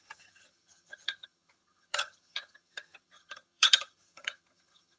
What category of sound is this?
Sound effects > Natural elements and explosions